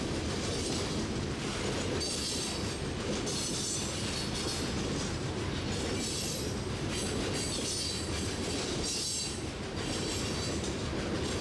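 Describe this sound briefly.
Coal hopper cars of a long freight train rolling past close by.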